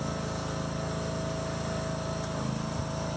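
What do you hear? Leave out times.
A 1986 John Deere 180 lawn tractor's 17 HP Kawasaki gasoline engine running at a steady speed while the tractor is driven.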